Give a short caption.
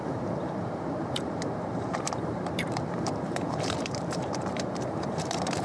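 Spoon scraping and clicking against a camp cooking pot as a rehydrated meal is stirred or eaten.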